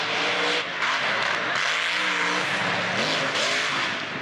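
Mega truck's engine revving hard, its pitch repeatedly swinging up and down as the throttle is worked, over a loud rushing noise.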